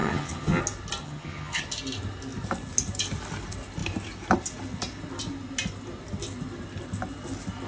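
Fingers working pieces of steamed egg through thick, wet batter in a steel bowl: soft squelches with scattered clicks as fingers and egg touch the metal, and one louder knock about half a second in.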